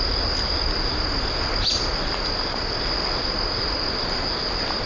early morning, In the bush, Various bird calls, Insect noise, Stream sound